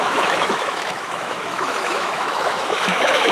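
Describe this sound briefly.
Sea surf washing over a rocky shore.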